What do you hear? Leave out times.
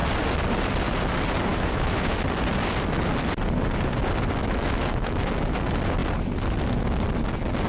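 Loud, steady wind buffeting the microphone held out of a moving passenger train's window, over the low rumble of the train running along the track.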